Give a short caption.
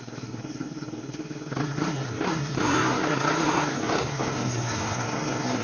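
Yamaha Raptor 350 ATV's single-cylinder four-stroke engine revving and easing off as the quad rides around.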